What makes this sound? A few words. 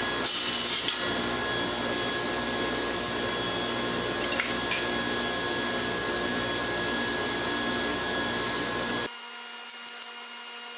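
table saw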